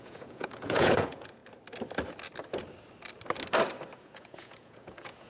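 Plastic door trim panel of a 2005 Chevrolet Tahoe being lifted off the door and pulled away. There is a scraping rustle about a second in, scattered small clicks and knocks, and one sharp click about three and a half seconds in.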